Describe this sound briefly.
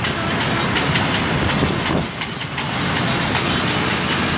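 Steady rush of motorbike riding noise in dense scooter traffic.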